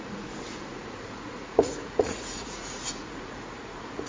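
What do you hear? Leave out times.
Felt-tip marker writing on a whiteboard.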